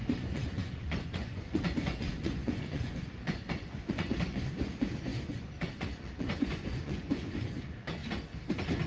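Freight train of JR container flat wagons rolling past: a steady low rumble with repeated wheel clicks over the rail joints.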